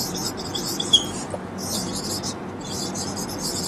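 Whiteboard marker writing on a whiteboard: a run of faint, short, high-pitched squeaky strokes with brief pauses between words.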